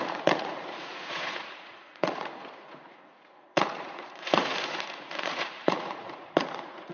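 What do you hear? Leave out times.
Fireworks going off.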